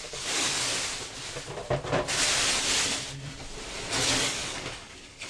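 Clear plastic bag rustling and crinkling as it is pulled off a plastic pet carrier, in several bursts, with a single knock about one and a half seconds in.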